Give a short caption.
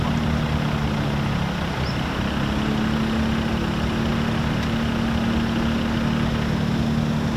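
Engine running steadily at low revs.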